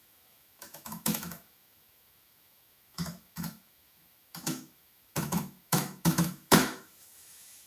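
Computer keyboard keys being typed: about fifteen keystrokes in uneven little bursts between about a half and six and a half seconds in, as a short terminal command is entered.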